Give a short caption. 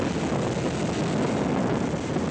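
Steady wind rush on the microphone of a moving motor scooter, mixed with the scooter's engine and road noise.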